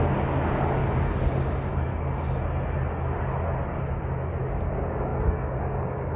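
Regional jet engine noise, a steady rushing hum that slowly fades, with wind rumbling on the microphone.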